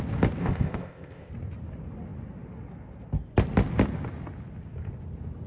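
Aerial fireworks shells bursting over the water: a quick volley of sharp bangs at the start, another cluster of three or four about three and a half seconds in, and a single bang near the end.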